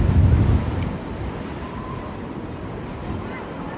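Wind gusting across the microphone: a heavy low rumble for about the first second that eases into a steadier rush.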